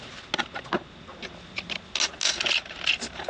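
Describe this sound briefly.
Handling noise from a plastic foot-switch housing and its small limit switch: scattered clicks, taps and scrapes of plastic and metal parts being fitted, with a screwdriver at a screw.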